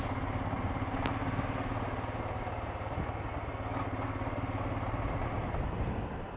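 Motorcycle engine running steadily at low speed with a low, even hum, a little quieter near the end.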